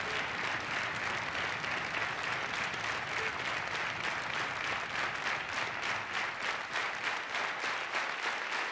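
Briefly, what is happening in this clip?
A large theatre audience applauding a curtain call.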